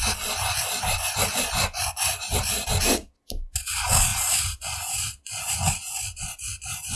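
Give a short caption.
Handwriting on paper.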